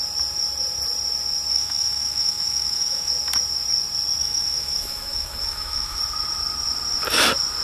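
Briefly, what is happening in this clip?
Night insects, crickets or similar, giving a steady, unbroken high-pitched trill, with a fainter lower trill coming and going.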